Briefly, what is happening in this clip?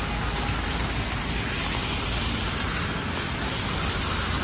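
Heavy rain falling steadily on a city street over a low traffic rumble.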